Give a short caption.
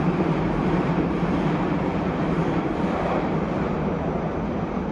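Higashiyama Line subway train running through a tunnel, heard from on board: a steady low rumble of wheels on rail and traction motors.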